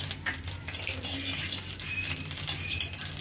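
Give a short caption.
Metal spoon stirring and scraping in a metal kadhai, with repeated short clinks against the pan as solid ghee is broken up and melted.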